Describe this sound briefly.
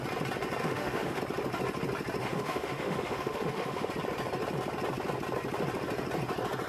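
Fast, loud, continuous drumming, a dense rapid beat that does not let up.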